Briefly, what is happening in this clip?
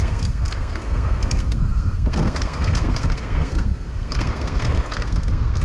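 Mountain bike riding fast down a rough dirt trail: wind buffets the microphone in a constant low rumble, with frequent sharp knocks and rattles from the bike over bumps and roots.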